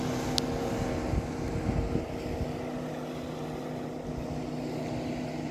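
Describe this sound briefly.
Small motorboat's engine running at speed as the boat passes along the shore.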